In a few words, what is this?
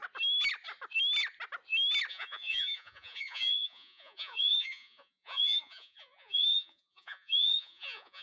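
grey francolin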